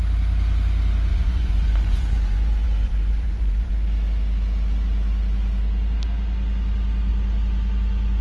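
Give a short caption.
A 2019 Ford F-150 pickup's engine idling steadily, heard from inside the cab as a low, even hum, with a few faint clicks.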